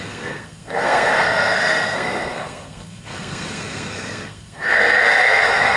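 A woman breathing slowly and deeply, close to the microphone, while holding a yoga pose. There are two breath cycles, each a short, quieter breath followed by a longer, louder one of about two seconds.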